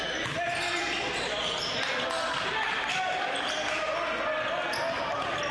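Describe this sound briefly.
Live basketball game sound in a gym: a basketball dribbling on the hardwood floor amid indistinct calls and chatter from players, coaches and spectators, echoing in the large hall.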